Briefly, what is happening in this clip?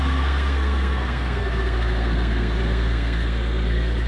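Case IH 9380 QuadTrac's six-cylinder 14-litre Cummins diesel running with a loud, steady low drone.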